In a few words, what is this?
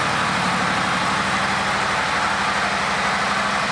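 motorcycle engine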